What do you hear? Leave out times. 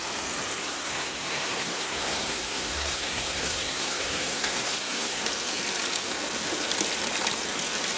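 Steady splashing of water from stone fountain spouts pouring into a pond, an even hiss throughout.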